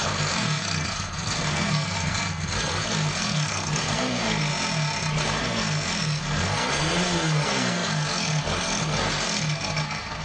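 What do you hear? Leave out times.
TVS Apache RTR 160 4V motorcycle's single-cylinder engine idling after a fresh start and blipped on the throttle again and again.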